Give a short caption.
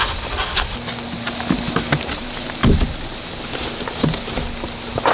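Camping gear being handled: rustling canvas bags and a run of irregular clicks and knocks as the metal poles of a folding camp chair are fitted together. A faint steady insect trill runs underneath.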